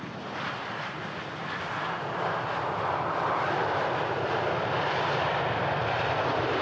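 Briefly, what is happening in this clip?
Boeing 737 jet airliner landing.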